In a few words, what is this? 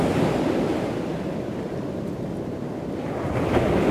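ocean surf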